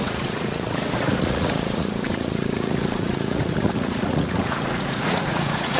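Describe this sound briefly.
Wind-driven waves of choppy, muddy water lapping and splashing against the shore and wooden posts in irregular surges, with wind gusting on the microphone.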